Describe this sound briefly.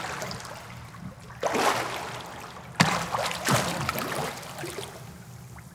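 Pool water splashing and sloshing as a snorkeling swimmer sculls face down, pulling both arms back past the hips in a freestyle half-scull drill.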